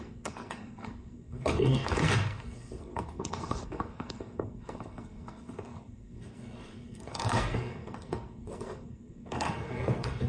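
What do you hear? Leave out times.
Hard plastic toy packaging being opened and handled: irregular crinkles, clicks and thunks as a clear plastic lid comes off a plastic tray and a doll is pulled out.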